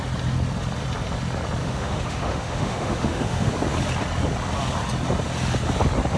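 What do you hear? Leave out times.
Tuk-tuk driving along a road, heard from the open passenger carriage: its motorbike engine runs steadily under loud road and wind noise.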